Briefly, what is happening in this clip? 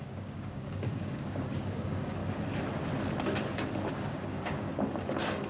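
A car engine running with a low, uneven rumble.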